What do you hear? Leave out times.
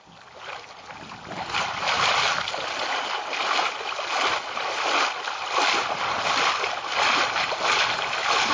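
Water splashing and sloshing as a man swimming in a lake stands up and wades out through shallow water, his legs churning through it in a steady run of uneven splashes.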